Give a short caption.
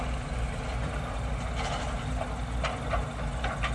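Diesel engines of hydraulic excavators, a Caterpillar 320B L among them, running steadily while digging, with scattered sharp clanks of the bucket on rock.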